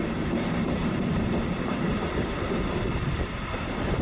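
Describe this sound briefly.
A freight train of empty flat wagons rolling steadily past on the near track.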